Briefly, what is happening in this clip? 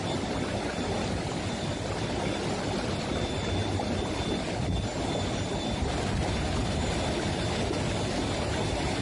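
River water flowing steadily, a continuous low rushing noise.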